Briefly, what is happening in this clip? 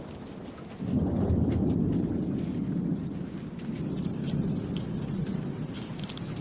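Thunder of a severe thunderstorm.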